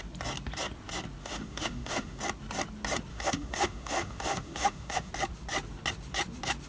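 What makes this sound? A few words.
finger rubbing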